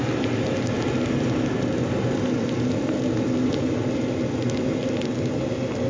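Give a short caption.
Underwater hydrophone recording of the MSC Grandiosa cruise ship's propellers as she moves at slow speed.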